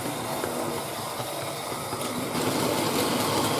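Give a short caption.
Hornby Dublo model locomotives running on loose-laid three-rail track: a steady whirring rattle with fast clicking of the wheels over the rail joints.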